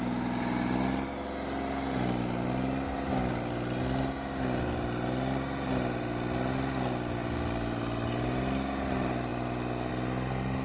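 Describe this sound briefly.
Escort tractor's diesel engine working under load as it drags an implement through sand.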